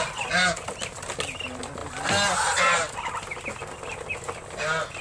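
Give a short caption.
Domestic geese honking repeatedly in bursts of calls.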